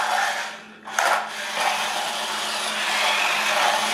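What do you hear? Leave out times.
Radio Shack Wheelie Bug toy car's small electric motor running and its plastic wheels rolling on a laminate floor, cutting out briefly several times as it stops and starts.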